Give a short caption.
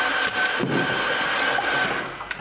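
Audi RS3 five-cylinder engine spun over on the starter with its spark plugs out, to prime the oil after a rebuild.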